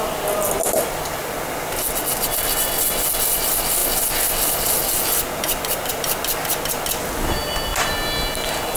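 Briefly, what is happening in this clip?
Small metal hand tools at a microsoldering bench clicking and scraping: a few sharp clicks.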